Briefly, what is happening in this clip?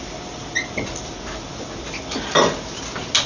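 Dry-erase markers clicking and tapping against a whiteboard over quiet room tone: a few short sharp clicks.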